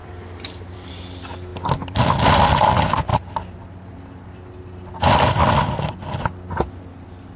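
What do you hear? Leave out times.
Clicks, knocks and scraping from tools and handling while working under a car, over a steady low hum.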